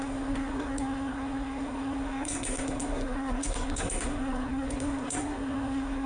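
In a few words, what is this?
computer keyboard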